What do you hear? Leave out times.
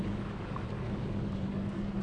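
Small aluminium boat's outboard motor running steadily, a constant hum.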